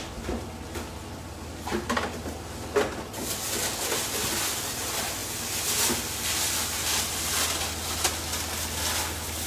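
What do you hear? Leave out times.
Spaghetti with prawns sizzling and bubbling in a stainless steel frying pan after a splash of water, a dense steady crackle that eases off briefly a couple of times. A steady low hum runs underneath.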